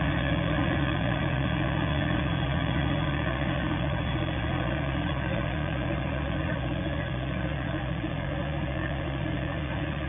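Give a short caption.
Kubota compact tractor's three-cylinder diesel engine running steadily and fading as the tractor drives away.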